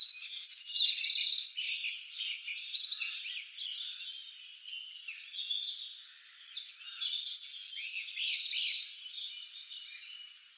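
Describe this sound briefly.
Songbirds chirping and trilling nonstop, high-pitched.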